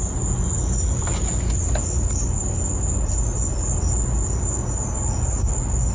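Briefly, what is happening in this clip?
Crickets chirping in a continuous high, evenly pulsing trill, over a steady low rumble.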